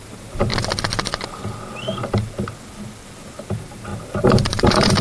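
Paddle strokes in creek water: a short burst of splashing and dripping about half a second in, then a louder, longer one near the end.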